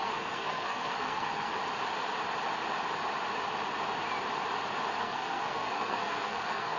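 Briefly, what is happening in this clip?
River water running steadily over rocky shallows, a constant rushing noise.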